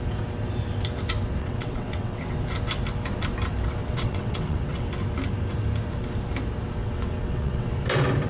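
Small metal washers and a nut clicking faintly as they are handled and threaded by hand onto a wiring terminal stud, with one louder clack near the end.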